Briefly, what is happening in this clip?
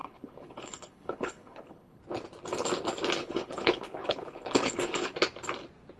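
Small hard objects being rummaged through by hand, clicking and rattling against each other.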